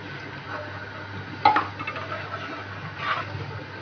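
Metal spoon stirring rice, milk and broth in an aluminium pan, mostly soft, with one sharp clink of the spoon against the pan about one and a half seconds in and a lighter one near three seconds.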